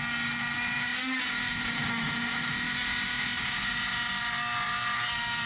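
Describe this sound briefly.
Cordless oscillating multi-tool buzzing steadily at one pitch as its blade cuts through the sheet-steel windage tray of an LS engine.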